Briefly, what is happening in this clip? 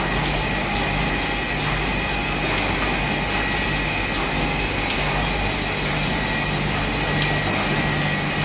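Sakurai SC72A screen printing press and UV curing line running steadily: a continuous machine hum with a low drone that pulses on and off and several steady high whining tones. A few light clicks stand out over it.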